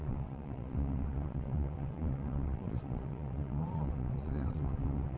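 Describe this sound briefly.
Cabin noise of a Toyota Land Cruiser Prado 150 at highway speed: the steady drone of its 2.8-litre turbodiesel at about 2000 rpm under tyre and wind noise.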